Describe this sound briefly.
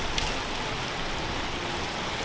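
Machete chopping branches and brush, giving sharp chops at irregular intervals over a steady, loud rushing hiss.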